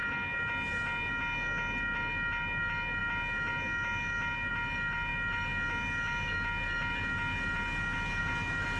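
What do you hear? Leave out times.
Railcars rolling past on the rails.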